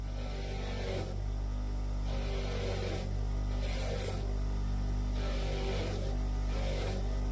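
Grinder motor running with a steady hum, while a small metal part of a spark tester is pressed against its soft cleaning wheel in repeated strokes, each giving a hissing scrub that comes and goes every second or two.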